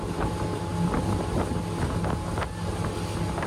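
An engine running with a steady hum, with wind on the microphone and scattered short knocks.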